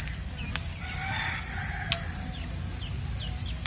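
A rooster crowing once, faint and distant, starting about a second in and lasting about a second and a half. A few sharp clicks from the leafy branches being pulled and picked.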